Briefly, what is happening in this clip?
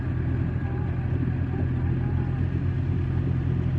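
Farm tractor engines running steadily under load through deep mud.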